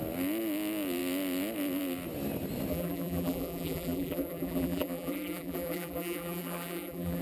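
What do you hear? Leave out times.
Kawasaki KX250F's single-cylinder four-stroke engine, heard from on the bike, revving hard and falling off again and again as the rider opens and shuts the throttle and changes gear around the track.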